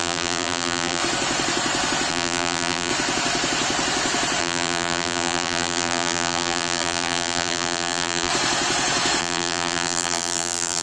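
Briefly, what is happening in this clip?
Stationary engine of a portable circular sawmill running steadily, driving the saw blade as it rips a teak log into planks.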